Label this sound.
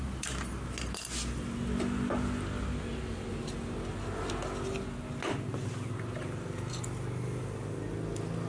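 vehicle engine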